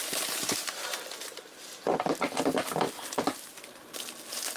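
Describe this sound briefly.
Bubble wrap and a clear plastic bag crinkling and crackling as they are picked at and peeled open by hand.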